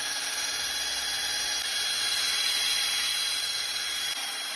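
Drill spinning a medium foam polishing pad steadily against a painted helmet surface, working in polishing compound: a constant motor whine with a high steady tone over the pad's rubbing.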